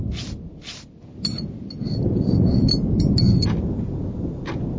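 A run of light clinks with a short high ring, bunched between about one and a half and three and a half seconds in, with a few single clicks before and after, over a steady low rumble.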